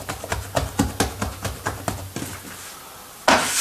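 Fingertips pressing and patting yeast dough flat against a countertop: a quick run of soft taps, about four or five a second, that stops a little over two seconds in. About three and a half seconds in, one louder slap with a brief hiss as the flattened dough is laid down onto a stack of dough.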